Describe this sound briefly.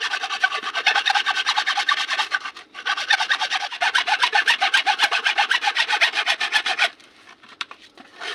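Hacksaw cutting through a bamboo pole in rapid back-and-forth rasping strokes.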